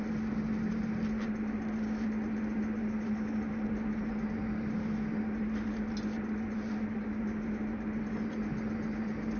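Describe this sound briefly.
A steady low hum runs throughout, with a few faint scrapes and clicks from a knife spreading crunchy peanut butter on a slice of bread.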